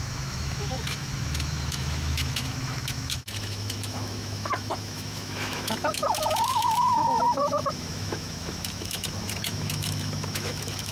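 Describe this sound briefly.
Hens clucking and giving short warbling calls, with many sharp little clicks, typical of beaks pecking at nipple drinkers, over a steady low hum.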